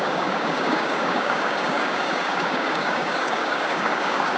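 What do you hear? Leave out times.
Shallow mountain stream running over rocks.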